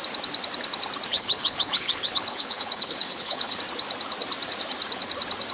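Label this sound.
white-eye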